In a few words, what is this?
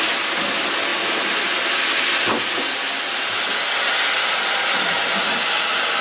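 water spray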